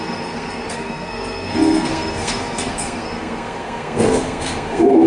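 Machine-room-less traction lift (ThyssenKrupp Evolution Blue, variable-frequency drive) running in its glass cab: a steady hum with thin, steady whining tones, the highest of which stops about three seconds in. A short louder voice-like sound comes near the end.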